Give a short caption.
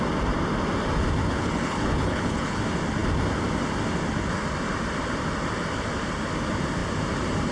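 Ocean surf breaking and washing up on a sandy beach, a steady rushing wash, with wind rumbling on the microphone.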